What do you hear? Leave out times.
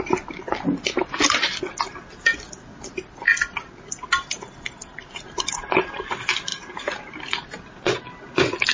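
Close-up eating sounds from someone eating braised carp: irregular wet chewing and lip smacks, with sharp clicks of chopsticks against a glass baking dish.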